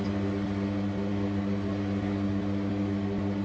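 Steady low machine hum with a rushing noise over it, unchanging.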